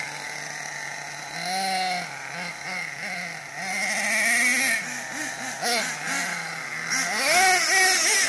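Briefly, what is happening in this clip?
Small nitro (glow-fuel) engines of radio-controlled monster trucks running hard, their high-pitched buzz revving up and down in quick, wavering rises and falls as the trucks are driven.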